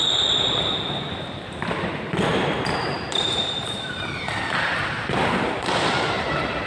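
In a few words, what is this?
footsteps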